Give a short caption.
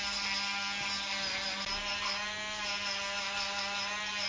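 Corded electric dog clippers running steadily as they are worked over a puppy's paw.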